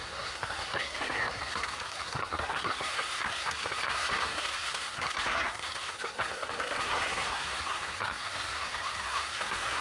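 Small motor yacht running over the sea: water rushing and splashing along the hull in a dense hiss, with many irregular slaps as it meets the waves and a low rumble underneath.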